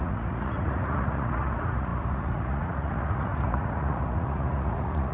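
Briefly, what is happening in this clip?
Electric ducted-fan whine from the RC glider's FMS 50 mm fan.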